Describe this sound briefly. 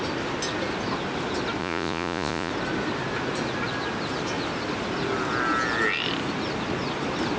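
Farmyard ambience: chickens clucking and birds calling over a steady outdoor hiss.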